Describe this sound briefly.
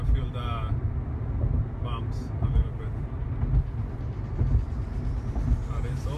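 Road noise inside the cabin of a 2014 Toyota Corolla S cruising on a concrete highway: a steady low rumble from tyres and engine.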